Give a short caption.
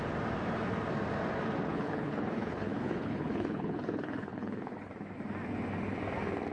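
Marine MV-22 Osprey tiltrotor flying overhead with its nacelles tilted up in helicopter mode.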